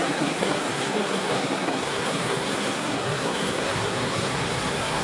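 Steady rushing noise of a dog sled gliding over snow behind its team, with wind on the microphone.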